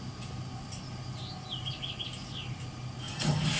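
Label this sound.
ATM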